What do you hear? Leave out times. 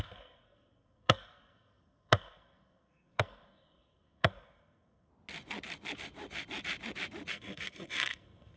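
Wooden stake being driven into the ground with the flat head of an axe.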